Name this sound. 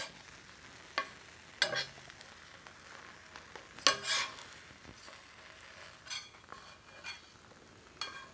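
spatula on pan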